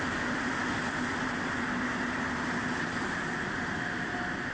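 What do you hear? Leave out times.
Montreal Metro rubber-tyred train pulling into an underground station.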